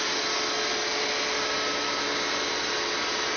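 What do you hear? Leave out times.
Massey Ferguson 1105 tractor's six-cylinder diesel engine idling steadily at about 900 to 1000 rpm.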